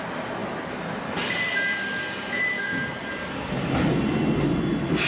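Electric train of the Ichibata Electric Railway rolling slowly into the terminus and braking to a stop, heard from inside the cab end. There is a hiss of compressed air about one and a half seconds in and again near the end, thin high squealing tones in between, and a heavier low rumble over the last two seconds.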